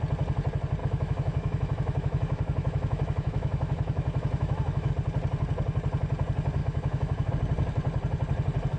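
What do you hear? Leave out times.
ATV engine running steadily.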